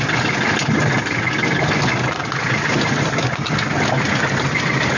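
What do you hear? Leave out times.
Pickup truck engine running at low speed, heard from inside the cab as it crawls along a rough dirt track, with scattered small knocks and rattles.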